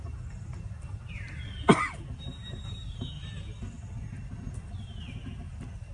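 Newborn monkey squeaking: short high-pitched calls that fall in pitch, repeating every second or two, with one loud sharp squeal about one and a half seconds in, over a steady low rumble.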